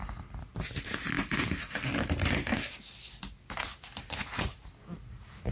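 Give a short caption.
Glossy catalog pages being turned by hand.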